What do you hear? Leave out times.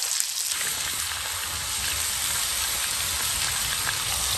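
Meat frying in smoking-hot fat in a pan over a wood fire.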